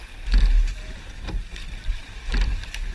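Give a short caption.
Women's eight-oared rowing shell under way.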